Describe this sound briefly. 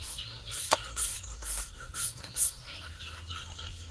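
Chickens clucking, with scattered sharp clicks and knocks.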